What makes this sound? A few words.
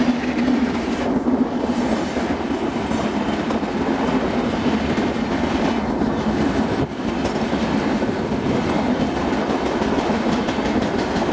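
train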